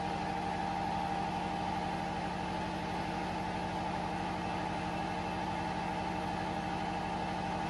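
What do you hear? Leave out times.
Engine-room machinery running steadily at constant speed: an even engine drone with a low hum and a higher steady tone, unchanging throughout.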